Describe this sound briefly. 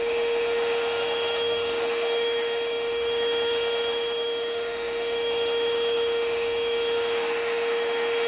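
Perysmith K2 cordless stick vacuum running steadily, a constant motor whine over rushing air, as its floor head is pushed over tiles sucking up spilled flour.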